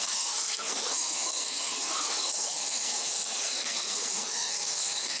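Flow Mach500 waterjet's high-pressure jet cutting HDPE plate: a steady, high hiss.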